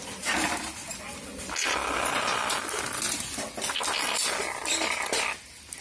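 Young civets feeding on a rat in a wire cage: chewing and gnawing noises with two sharp clicks, one a little under two seconds in and one a little over four seconds in.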